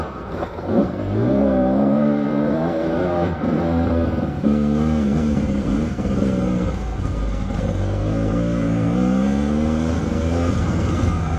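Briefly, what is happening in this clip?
Dirt bike engine, heard from on the bike, revving up through the gears and dropping back as the rider shifts and works the throttle.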